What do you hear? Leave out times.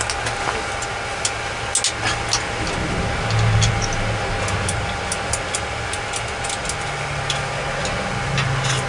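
Irregular small metallic clicks and clinks of a hand tool working the screws of a BMW R100GS timing chain cover.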